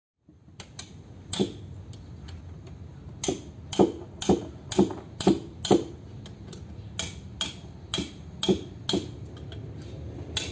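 A steel box-end wrench clicking on the bolts of a truck differential's drive pinion bearing retainer as they are tightened: sharp metallic clicks starting about half a second in, coming in runs of about two a second with short pauses between.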